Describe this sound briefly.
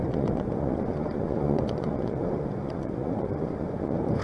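Wind rushing over the microphone of a bicycle-mounted camera, with tyre and road noise from the ride.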